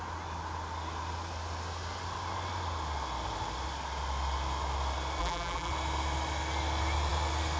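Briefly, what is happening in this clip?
Skywing MXS RC aerobatic airplane's motor and propeller humming steadily in flight.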